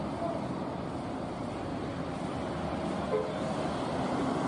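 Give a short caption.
Road traffic with a large diesel coach driving past, a steady engine and tyre noise, with a vehicle horn tooting briefly a few times.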